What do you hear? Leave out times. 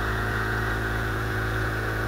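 Boat's outboard motor running steadily under way upriver.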